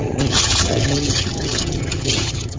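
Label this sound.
plastic packaging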